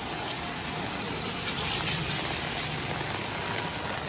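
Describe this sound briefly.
Steady rain falling on a wet city street and pavement.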